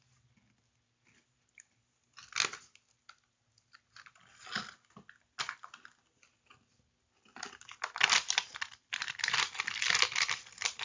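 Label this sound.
snack bag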